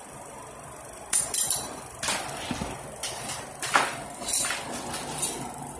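A handful of sharp clicks and knocks, about six in all, each short and separate. The loudest are a quick pair about one and a half seconds in and another near four and a half seconds.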